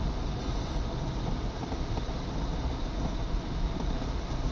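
Steady rush of airflow inside the cockpit of a DG505 two-seat glider in flight, a constant low rumble of wind over the canopy and fuselage.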